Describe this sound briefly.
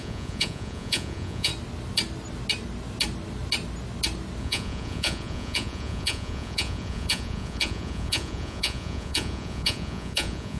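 Quartz alarm clock ticking.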